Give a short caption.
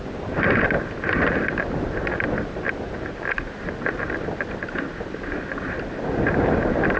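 Sliding down a slope through powder and chopped snow: a steady scraping hiss of snow under the rider, with scattered clicks and knocks and some wind on the microphone.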